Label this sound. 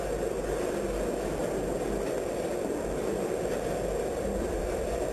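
weighing machine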